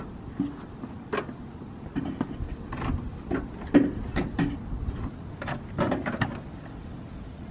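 Irregular light clicks and knocks of hard parts being handled as a TurboSmart blow-off valve and its blue silicone coupler are fitted by hand to a turbo intercooler pipe, the loudest knock about four seconds in.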